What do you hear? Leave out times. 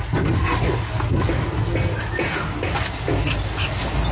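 Plastic radiator cooling-fan assembly being pushed and wiggled back into place beside a car radiator: scattered clicks, knocks and rattles of plastic against metal.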